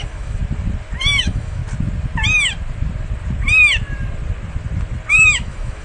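Newborn kitten mewing: five short, high-pitched cries, each rising and falling in pitch, repeated every second or so.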